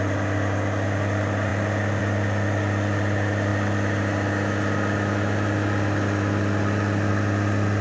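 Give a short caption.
Heavy diesel engine of a Caterpillar log skidder running at a steady speed under load as it tows a loaded logging truck uphill on a cable, slowly growing louder as the machine draws nearer.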